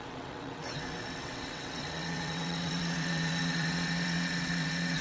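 Spindle of a Brother TC-32BN-QT CNC drill-and-tap machine starting up about a second in and running with a steady whine; its pitch steps down near the end as the speed changes.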